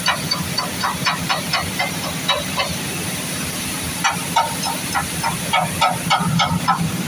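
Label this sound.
mill machinery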